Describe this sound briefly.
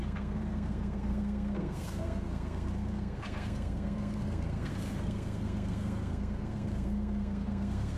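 1982 American LaFrance CTC garbage truck's diesel engine running as the truck pulls up.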